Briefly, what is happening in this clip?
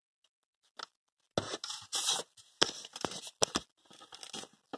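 Hard plastic parts of a Honeywell fan's base being handled during assembly.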